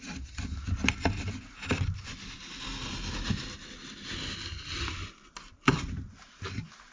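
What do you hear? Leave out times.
Wooden boards and a wooden plane being handled on a wooden workbench: irregular knocks of wood set down on wood, with short stretches of scraping as pieces slide across the bench top.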